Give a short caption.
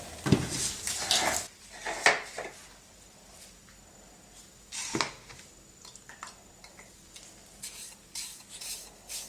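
A bristle brush working oil into the insides of wooden cups: short scratchy strokes of bristles on wood, with light knocks of wood on wood.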